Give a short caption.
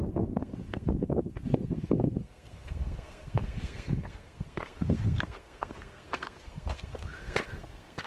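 Footsteps and scuffs on bare summit rock while walking.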